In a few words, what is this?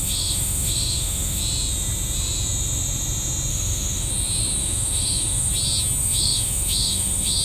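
cicada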